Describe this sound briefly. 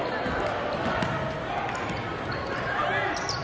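Live basketball game sound in a large gym: a basketball bouncing on the hardwood court in repeated sharp knocks, over players' and spectators' voices that echo in the hall.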